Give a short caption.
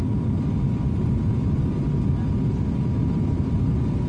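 Steady cabin drone of an ATR 72 twin-turboprop airliner in flight: a low engine and propeller rumble with a faint steady whine above it, heard from inside the passenger cabin.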